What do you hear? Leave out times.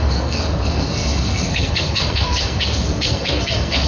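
Many small birds chirping and twittering in the trees, in quick runs of sharp notes that overlap all through, over a low steady rumble.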